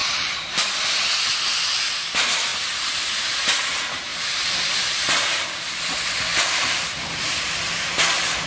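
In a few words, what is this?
steam locomotive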